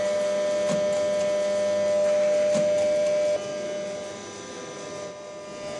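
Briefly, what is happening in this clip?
A SAVEMA friction feeder and conveyor running.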